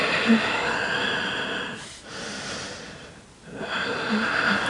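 A woman breathing deeply and audibly while moving through a yoga pose, in long breaths of a second or two each.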